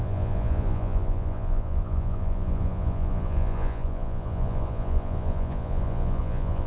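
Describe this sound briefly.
Motorcycle engine running at road speed under a steady rush of wind over the camera microphone.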